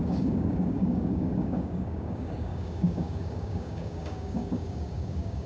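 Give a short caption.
Moderus Gamma low-floor tram running, heard from inside the car: a steady rumble of wheels on the rails with a few sharp knocks from the track.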